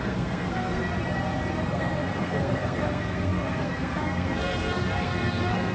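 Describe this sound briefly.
Steady mechanical roar with a thin, steady high whine above it, from engines running on an airport apron.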